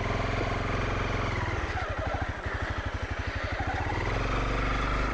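Honda CRF250L single-cylinder four-stroke engine at low speed: revs rise as the throttle opens, drop back to a slow putter near the middle, then rise again and hold near the end. There are a couple of sharp knocks, one near the start and one near the end.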